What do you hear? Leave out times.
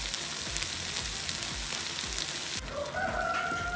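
Ground meat, beans and sauce sizzling in a frying pan as a wooden spoon stirs them.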